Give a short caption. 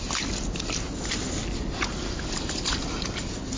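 Small hand shovel digging into wet beach sand: irregular crunches and gritty scrapes as the blade bites in.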